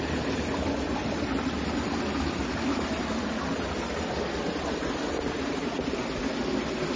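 Shallow creek water running and trickling steadily over rock ledges and stones.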